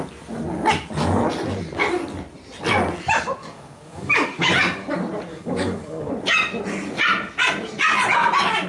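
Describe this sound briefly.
Lhasa Apso dogs play-fighting, giving short, irregular barks.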